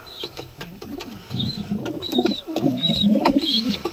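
Racing pigeons cooing: repeated low coos begin about one and a half seconds in, with short faint high chirps and a few light clicks among them.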